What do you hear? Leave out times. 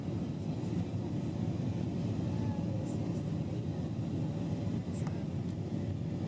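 Steady cabin noise inside an Airbus A320-232 on its descent: the low rumble of its IAE V2500 engines and the rush of air over the fuselage. The level stays even throughout, with a couple of faint clicks.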